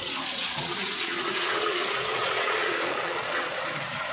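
Thin lacquer finish mix being poured from one can into another to blend it, a steady pour of liquid.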